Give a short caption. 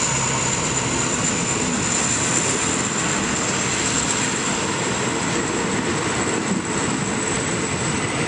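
Passenger coaches of a State Railway of Thailand train rolling past, wheels rumbling and clattering on the rails, with a thin high whine rising slowly in pitch.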